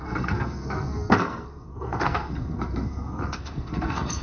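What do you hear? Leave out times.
Caterpillar hydraulic excavator's diesel engine running steadily while its steel bucket scrapes and knocks against stones in the trench, with many sharp clanks and rocks clattering at irregular moments.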